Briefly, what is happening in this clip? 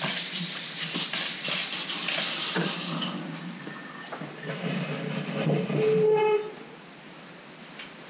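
Kitchen handling sounds: scattered knocks and clatter of things being picked up and set down on a counter.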